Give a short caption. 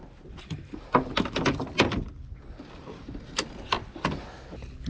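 Irregular knocks and clatter of a landing net and its pole being handled on a small boat's deck, over a steady low rumble.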